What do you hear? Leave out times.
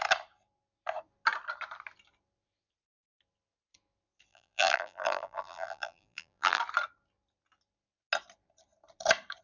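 A plastic toy knife cuts through velcro-joined play fruit on a wooden board. About nine short tearing rips come as the halves pull apart, with light plastic clicks and taps between them.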